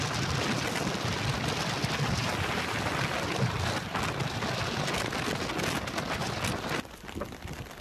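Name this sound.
wind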